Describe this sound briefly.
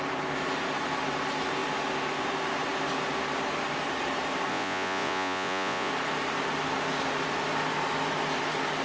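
Inside the saloon of a Volvo B10BLE single-deck bus with Wright Renown body: the rear-mounted six-cylinder diesel engine running at a steady pitch under road and tyre noise while cruising.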